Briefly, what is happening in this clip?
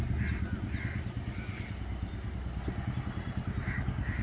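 Low, pulsing engine of a Royal Enfield Bullet single-cylinder motorcycle running as the three-wheeler rides off.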